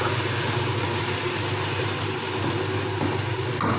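Okra masala frying in a wok over a gas flame, a low steady sizzle under a steady hum, while it is stirred with a wooden spatula; one sharp knock of the spatula against the wok near the end.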